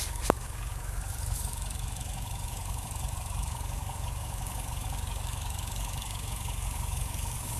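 Wind buffeting the microphone: a steady low rumble, with one sharp click about half a second in.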